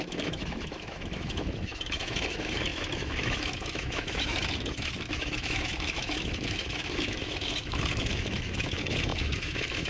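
Mountain bike descending a rocky trail: tyres crunching and rattling over loose stone and rock, with the bike's chain and frame clattering and a low rumble of wind on the camera's microphone, a little louder from about one and a half seconds in.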